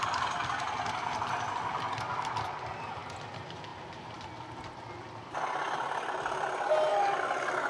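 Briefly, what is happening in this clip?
Class 37 diesel locomotive sound from a Coastal DCC sound decoder, played through a 27mm round bass speaker inside a Bachmann Class 37/0 model: the English Electric V12 engine running, its pitch rising and falling as the model speeds up and slows down.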